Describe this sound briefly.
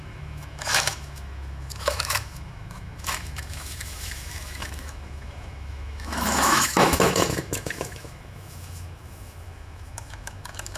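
Toy car packaging being opened by hand: scattered sharp clicks and short crinkles of plastic and cardboard.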